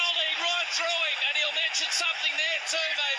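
Excited raised voices with no words made out.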